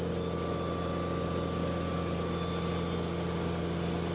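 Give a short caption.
Fire engine's engine running steadily at about 1,700 rpm during a pump test, a constant drone with a few steady tones.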